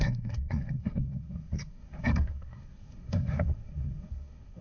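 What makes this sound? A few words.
desk mount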